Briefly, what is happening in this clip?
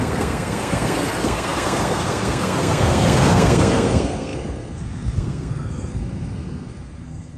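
Sea waves washing in and surging around a wooden footbridge and onto the sand, in several swells.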